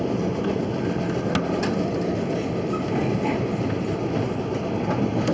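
Streetcar running along its track: a steady rumble of wheels on rail, with one sharp clack about one and a half seconds in.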